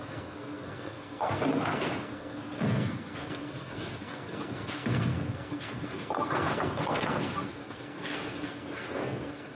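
Bowling alley clatter: bowling balls hitting the lane and pins crashing, in several separate bursts. The sharpest knocks come about three and five seconds in.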